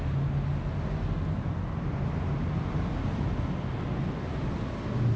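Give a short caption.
Traffic on a rain-soaked city street: a steady hiss of tyres on wet road and rain.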